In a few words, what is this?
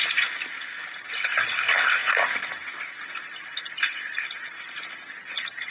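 hooves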